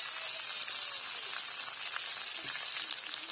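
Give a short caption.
Chicken frying in hot oil.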